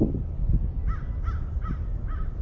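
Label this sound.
bird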